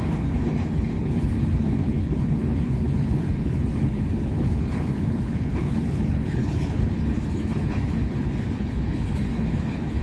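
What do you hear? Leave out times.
Covered hopper freight cars of a CSX train rolling past at a steady speed: a continuous low rumble of steel wheels on the rails, with a few clacks over the rail joints.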